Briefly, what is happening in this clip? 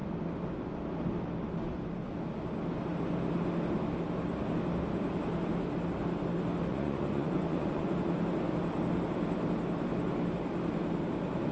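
Car driving at a steady pace: continuous road and engine noise with a steady low hum.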